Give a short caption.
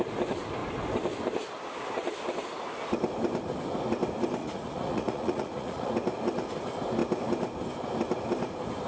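DF200 diesel-electric freight locomotive passing close by.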